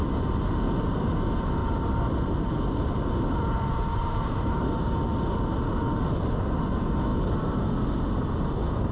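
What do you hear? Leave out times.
Talaria Sting electric dirt bike being ridden.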